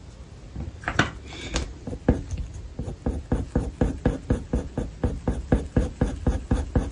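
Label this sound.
coloured pencil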